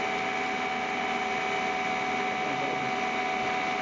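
Electric motor belt-driving an alternator-type generator, running at a steady speed with a steady whine of several tones over a mechanical hum; the pitch shifts slightly near the end.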